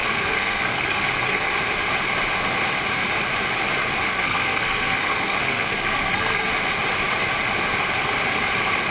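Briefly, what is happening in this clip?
Whitewater rapid rushing steadily over rocks.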